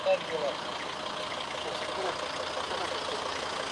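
Steady hum of street traffic and vehicle engines, with a short voice about a third of a second in and a few faint distant voices after.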